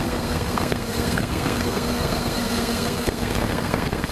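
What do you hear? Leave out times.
Quadcopter drone's motors and propellers running steadily in flight: a constant hum with a thin high whine over a wash of rotor noise.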